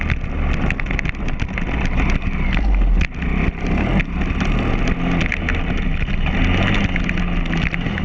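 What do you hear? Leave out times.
A pit bike's small single-cylinder four-stroke engine runs hard as the bike is ridden around a dirt track, its revs rising and falling with the throttle. Occasional knocks come through as the bike goes over bumps.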